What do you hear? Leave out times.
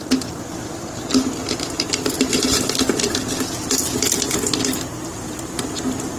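Irregular light clicks and scratchy rustling against a clear plastic container.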